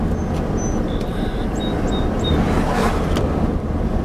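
Steady engine and road noise heard from inside a moving car's cabin, with a few short high-pitched chirps about one and a half seconds in.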